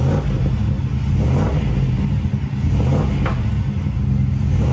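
Ford 5.0 L Coyote V8 of a 2021 F-150 running through its exhaust with a steady low rumble, blipped several times with short presses of the throttle.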